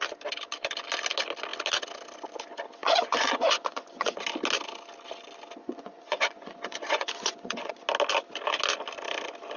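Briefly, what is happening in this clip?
Metal fins of an air-spaced variable capacitor clinking and jangling against each other in many irregular sharp clicks as the capacitor is taken apart by hand to remove fins.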